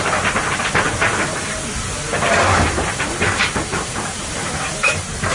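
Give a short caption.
Standing 1927 SACM 040 tank steam locomotive hissing steam steadily.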